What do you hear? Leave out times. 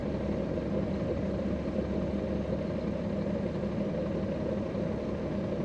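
Caterpillar C13 ACERT diesel engine of a 2009 NABI 416.15 (40-SFW) transit bus running, heard from on board the bus: a loud, steady low drone with no revving.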